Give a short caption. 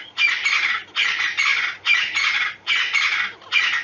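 Crested francolin calling.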